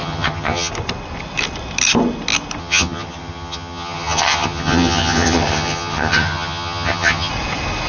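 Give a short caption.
Hand tool clicking and clinking on a riding mower's battery terminal bolts as the cables are undone, with scattered knocks and scrapes as the battery is lifted out of its tray.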